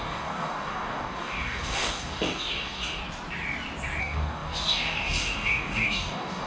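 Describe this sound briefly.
Small birds chirping and calling over and over.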